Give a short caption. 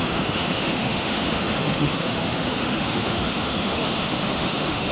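Steady rushing of a mountain stream or waterfall, an even unbroken roar of water.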